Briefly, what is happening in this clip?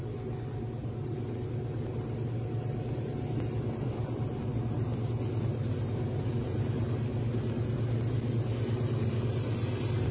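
Long freight train of hopper wagons rolling past, a steady low rumble that grows gradually louder as a mid-train diesel-electric locomotive approaches.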